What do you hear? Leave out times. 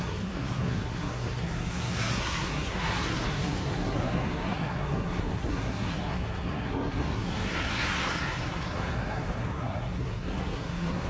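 Motorbike riding through city streets: the engine runs steadily under heavy wind buffeting on the microphone. Swells of rushing noise come and go.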